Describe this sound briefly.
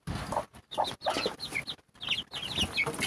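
A hen and her brood of half-grown chicks clucking and cheeping, many short high calls in quick runs.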